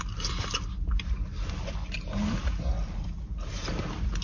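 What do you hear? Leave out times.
A person chewing a mouthful of food close to the microphone, with small wet, crackly mouth clicks, over a steady low hum.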